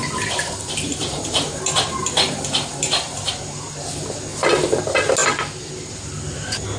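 Wire skimmer clinking and scraping against an iron kadai as fried matri are lifted out of the oil and tipped onto a paper towel. Scattered clinks, the loudest two about four and a half seconds in.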